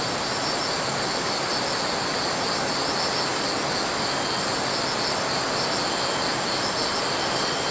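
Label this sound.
insects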